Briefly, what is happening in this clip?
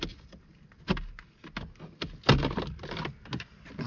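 Plastic clicking and scraping as a car's cabin air filter is pulled by hand out of its housing behind the glovebox. There are several sharp clicks.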